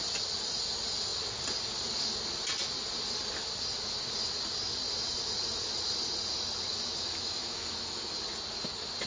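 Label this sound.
insects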